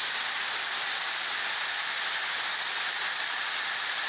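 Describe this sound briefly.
Heavy hailstorm: hail mixed with rain pelting down in a loud, steady, dense hiss of countless small impacts.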